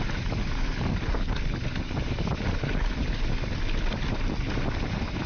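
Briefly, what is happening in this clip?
Wind rushing over an action camera's microphone as a mountain bike descends a rough dirt trail, with a steady low rumble and frequent knocks and clatter from the tyres and bike over the ground.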